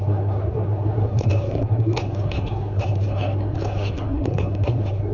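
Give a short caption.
Small kitchen knife finely chopping green chillies on a chopping board.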